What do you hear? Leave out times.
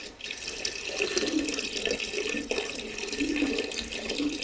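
A person urinating into the water of a toilet bowl.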